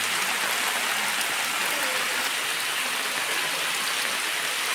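Steady rain falling on a flooded street and the standing water, a dense, even hiss.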